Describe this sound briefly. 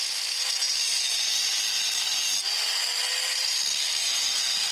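Clicks and knocks from metal being handled.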